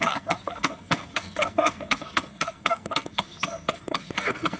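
Two men laughing hard and uncontrollably, in rapid breathy bursts several times a second.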